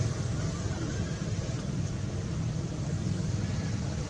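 An engine running steadily at idle, a low, evenly pulsing drone.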